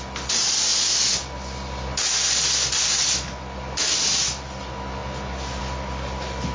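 HVLP spray gun hissing in five short bursts as the trigger is pulled and released while spraying satin lacquer. The bursts stop about four seconds in, leaving a low steady hum underneath.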